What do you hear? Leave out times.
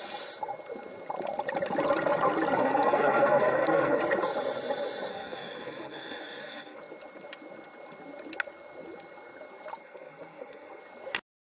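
Scuba diver breathing through a regulator underwater: a hiss on each inhalation and a bubbling gush on each exhalation, about three slow breaths.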